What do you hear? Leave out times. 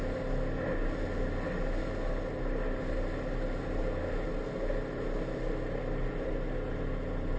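Inflatable motorboat's engine running steadily under way, with water noise from the hull.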